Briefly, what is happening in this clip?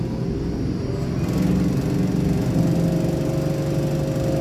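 Stainless steel double-cone powder mixer running, its electric motor and drive giving a steady mechanical hum.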